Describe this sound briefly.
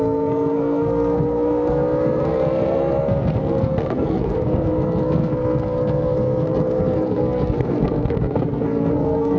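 Yamaha R1M's crossplane inline-four running through an SC Project exhaust, heard from on board while riding. The engine note holds steady, drops in pitch several times as the gears change.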